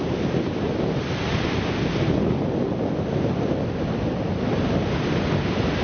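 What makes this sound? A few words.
ocean surf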